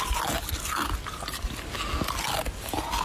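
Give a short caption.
A person biting and chewing a hard icicle: a continuous run of sharp, irregular crunches and crackles as the ice breaks between the teeth.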